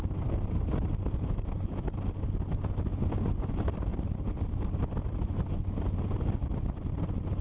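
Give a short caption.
2007 Harley-Davidson Street Bob's Twin Cam 96 V-twin running at a steady cruise, mixed with heavy wind noise on the helmet-mounted microphone. The sound holds steady with no gear changes or revving.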